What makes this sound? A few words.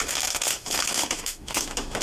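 plastic bag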